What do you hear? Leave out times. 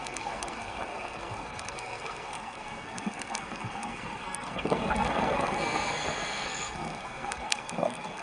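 Scuba diver's exhaled bubbles from the regulator, heard underwater.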